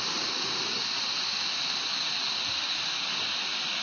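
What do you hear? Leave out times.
Silver birthday-cake fountain candles burning with a steady spraying hiss, its pitch sinking slowly as they burn down.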